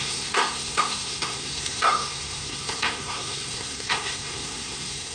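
Diced potatoes sizzling in oil on a flat-top griddle while a metal spatula stirs them, scraping and clicking on the steel surface in a series of sharp strokes, the loudest about two seconds in.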